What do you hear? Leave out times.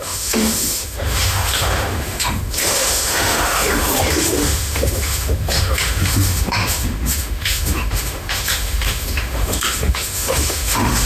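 Spoons and chopsticks clinking and scraping against ceramic bowls during a meal, in scattered short clicks, with chewing and slurping of soup.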